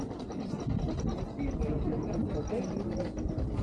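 Indistinct voices of people walking nearby, over a steady low rumble.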